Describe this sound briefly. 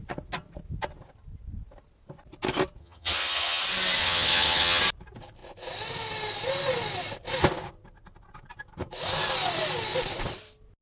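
Cordless power drill boring into sheet steel in three runs, the first the loudest, with the motor's pitch wavering as it loads up; light clicks and taps of tools being handled come before.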